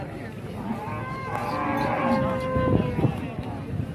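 Cattle mooing: one long, steady call lasting about two seconds, starting about a second in, over the background noise of a livestock market.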